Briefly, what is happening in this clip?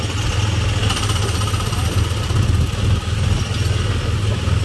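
Small gasoline engine of a Tomorrowland Speedway ride car running steadily, a low droning hum that holds at one pitch as the car drives along the track.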